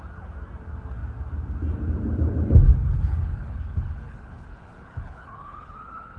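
Recorded city street ambience: a low vehicle rumble swells to a peak about two and a half seconds in and then fades. Near the end a siren's wail starts to rise.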